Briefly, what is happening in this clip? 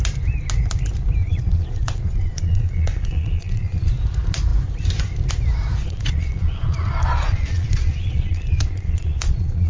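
Irregular light clicks and taps of a metal spoon against a glass bowl and dough as a ketchup sauce is mixed and spread.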